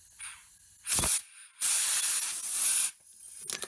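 Compressed-air blow gun blasting into a master cylinder's outlet port: a short hiss about a second in, a longer blast of just over a second, then a brief puff near the end. The piston, held in by a lip of rust at the end of the bore, does not shoot out.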